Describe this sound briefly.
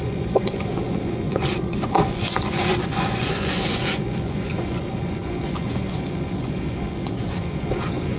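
Small plastic building bricks clicking and clattering as loose pieces are picked up and pressed together. The sharp clicks are scattered.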